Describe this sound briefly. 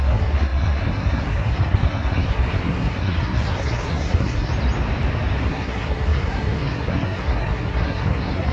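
Steady outdoor background rumble and hiss at a riverside, with a small bird chirping faintly in short bursts several times.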